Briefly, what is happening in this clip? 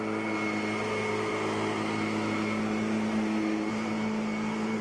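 Kirby Avalir 2 (G10D) upright vacuum cleaner running on carpet: a steady motor hum with a high whine over a rush of air. Its pitch wavers slightly now and then as it moves.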